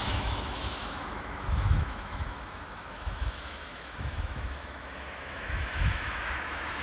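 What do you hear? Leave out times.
Road traffic.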